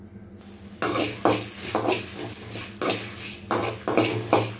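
Metal spatula scraping and stirring coriander seeds and dried red chillies around an aluminium kadai as they roast, in repeated strokes of about two a second that start about a second in.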